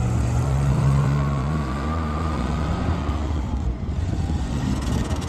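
Bobcat 642B skid steer's engine running. It revs up about half a second in, eases off, then dips and rises in pitch again about three and a half seconds in as the machine is worked.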